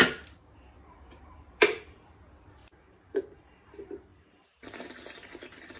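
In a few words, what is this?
cup lid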